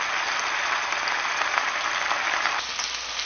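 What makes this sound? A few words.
frying chicken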